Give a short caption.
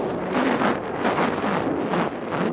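1998 Polaris Indy XC 600 snowmobile's two-stroke twin engine running while riding a trail, heard from the rider's helmet, its pitch rising and falling several times as the throttle opens and eases off.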